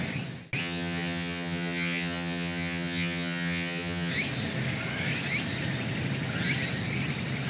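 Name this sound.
outdoor ambience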